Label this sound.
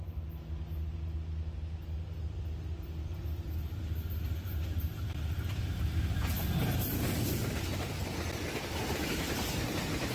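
train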